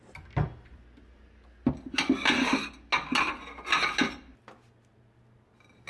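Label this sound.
sheet pan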